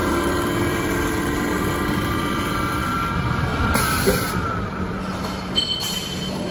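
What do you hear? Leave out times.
L1530A CNC wood lathe running and cutting a wooden baluster: steady machine noise with a high whine from the spinning cutters.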